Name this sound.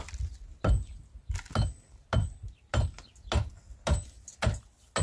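knocking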